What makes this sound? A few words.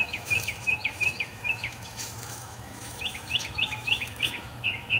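bird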